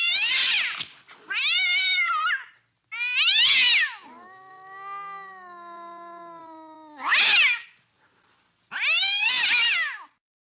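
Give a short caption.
A cat meowing and yowling: six loud meows, each rising and falling in pitch.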